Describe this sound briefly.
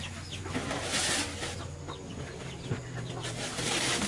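Chickens clucking over a run of irregular knocks and clicks and a low steady hum.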